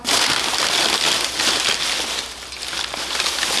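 Crumpled packing paper rustling and crinkling as hands dig through a plastic storage tote, loudest in the first second or so, easing off, then picking up again near the end.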